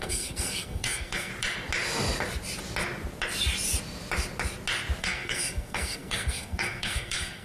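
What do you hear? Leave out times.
Chalk writing on a blackboard.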